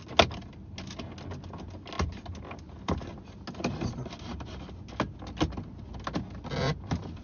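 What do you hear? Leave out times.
Plastic dashboard trim on a Ford Focus ST's centre stack being pried loose with a trim tool: scattered clicks, taps and scrapes as the clips are worked.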